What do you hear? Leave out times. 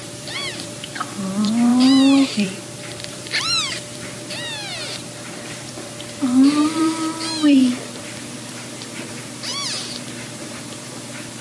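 Newborn Persian kittens mewing.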